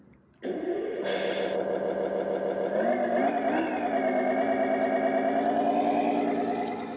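Simulated Detroit Diesel truck engine sound from an ESP32 sound controller, played through the speaker of a Tamiya King Hauler RC truck. It starts up about half a second in with a brief hiss, revs up once and drops back a few seconds later, then idles steadily and fades out near the end.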